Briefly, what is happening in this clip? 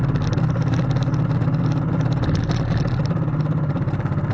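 A racing motorboat's engine running steadily at speed, a low, even drone.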